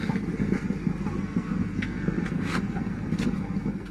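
Hookah water bubbling in the base as smoke is drawn steadily through the hose: a continuous low gurgle with a few sharper bubble pops.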